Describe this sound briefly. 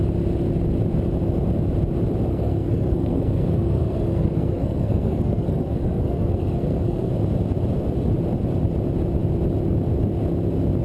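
Motorcycle engine running at a steady cruising speed, a constant drone whose pitch shifts slightly now and then, under heavy wind and road rush on the microphone.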